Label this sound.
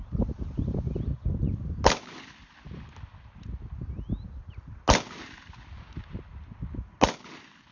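handgun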